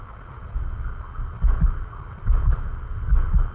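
Three low, dull thumps, evenly spaced a little under a second apart, starting about halfway through, over a faint steady hiss.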